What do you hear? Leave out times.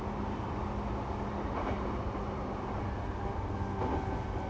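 Inside a Sotetsu 12000 series electric train running between stations: a steady rumble of wheels on rail with a steady low hum, and a few sharp clicks.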